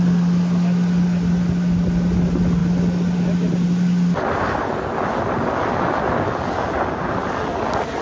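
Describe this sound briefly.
Jet ski running at speed over choppy sea: a steady engine drone under heavy wind buffeting on the microphone and rushing water.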